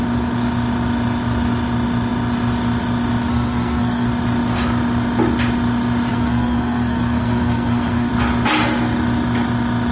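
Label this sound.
spray gun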